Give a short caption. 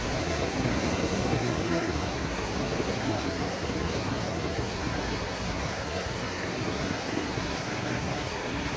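Ocean surf washing ashore.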